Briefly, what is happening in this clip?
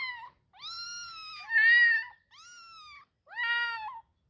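Kittens meowing, a string of about seven high-pitched meows with short gaps between them.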